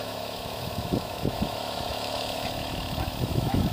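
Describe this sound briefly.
An engine running steadily, its pitch rising and falling a little.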